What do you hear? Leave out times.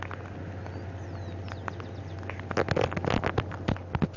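Wood campfire crackling.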